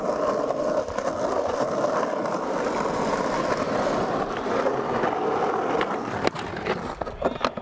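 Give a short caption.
Skateboard wheels rolling over rough asphalt, a steady gritty rumble for most of the time.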